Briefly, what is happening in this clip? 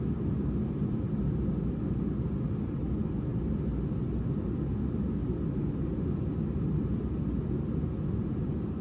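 Steady low rumble inside the cabin of an Airbus A321-231 airliner: the jet engines and the airflow over the fuselage, even and unbroken throughout.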